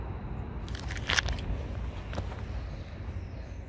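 A small plastic bag of screws crinkling briefly in the hand, loudest about a second in, over a low steady background.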